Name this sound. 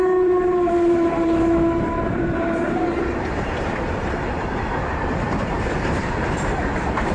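freight train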